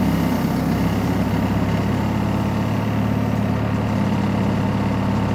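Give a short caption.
Backhoe loader's diesel engine running steadily while its arm lifts a slung log into a tipper truck, the engine note rising and falling a little as the hydraulics work.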